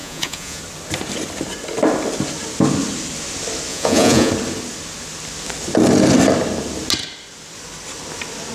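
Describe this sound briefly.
Handling noise from a small metal-cased MM8 audio mixer being picked up, turned over and moved on a wooden table: scattered knocks and clicks with short bursts of rubbing.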